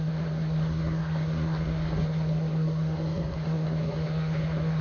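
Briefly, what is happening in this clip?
A small motorboat's engine running steadily at cruising speed, a constant low drone.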